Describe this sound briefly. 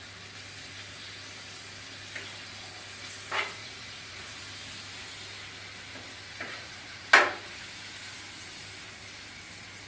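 Diced lamb searing in a hot pan: a steady sizzle, with a few sharp clinks of a metal spoon against the pan as the meat is stirred.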